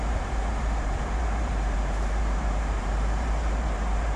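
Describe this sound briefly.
Steady in-flight cabin noise of a Boeing 767-300ER airliner in cruise: an even rush of airflow and engine noise over a constant deep rumble.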